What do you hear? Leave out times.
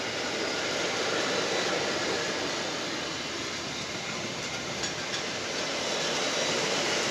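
Freight train of double-deck car-transporter wagons passing at speed.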